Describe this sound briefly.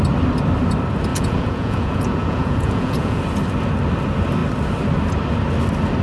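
Road noise inside a moving car on a highway.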